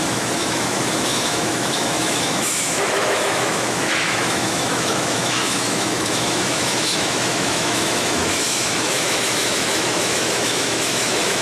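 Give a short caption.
Steady, loud din of workshop machinery running, even throughout, with a few brief higher hisses over it.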